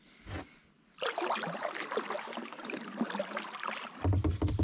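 Kayak paddling on calm river water: the paddle blades dipping and pulling, with splashing and dripping, starting about a second in. Near the end come a few louder low thumps.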